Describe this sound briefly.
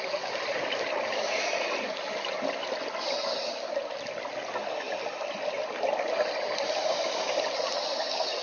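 Underwater sound picked up by a diver's camera: steady rushing and bubbling water.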